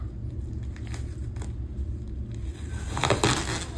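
Cardboard packaging of a boxed couch being opened and handled: scattered light clicks and rustles, then a louder burst of rustling lasting about half a second, a little over three seconds in.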